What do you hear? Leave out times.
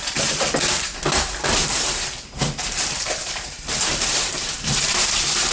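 Clear plastic wrapper being crinkled and pulled off a cardboard box, in repeated crackling, rustling bursts with short pauses between them.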